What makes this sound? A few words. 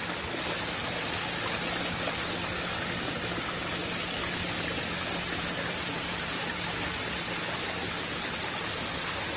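running water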